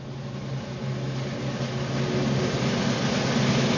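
Wind ensemble holding a low sustained note beneath a swelling percussion roll, the whole sound growing steadily louder in a crescendo.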